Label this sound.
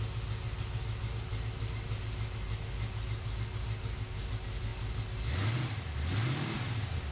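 truck engine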